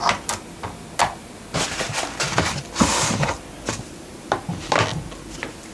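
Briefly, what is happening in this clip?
Sesame oil glugging and trickling from a bottle into a glass bottle.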